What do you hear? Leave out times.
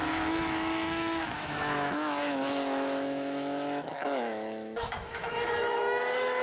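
Race car engines running at high revs on a hillclimb. The first engine holds a steady high note.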